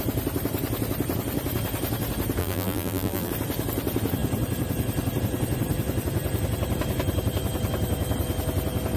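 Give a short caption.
Helicopter rotor and engine noise, steady throughout, with a fast, even beat and a few constant whining tones.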